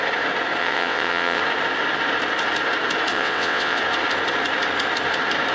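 Metal lathe running with a steady whine while a carbide cutter faces a brazed cast iron casting. From about two and a half seconds in, the cutter meets a raised glob of braze, and the interrupted cut gives a rapid, regular ticking of several ticks a second.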